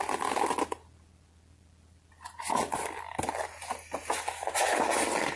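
Paper pages of a picture book rustling as the book is handled and a page is turned: faint rustles near the start, a silent gap of about a second and a half, then a run of rustles over the last three seconds.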